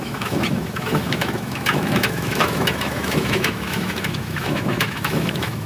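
Potatoes deep-frying in hot oil: a steady sizzle with irregular crackles and pops.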